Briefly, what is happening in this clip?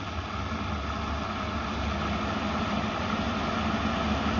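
Midea MK-12S03E stainless-steel electric kettle heating a small amount of water.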